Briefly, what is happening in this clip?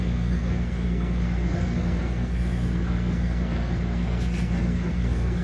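Steady low hum, with a few faint clicks.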